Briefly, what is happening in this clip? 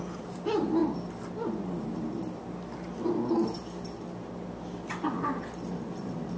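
Boxer puppy and adult Boxer at play.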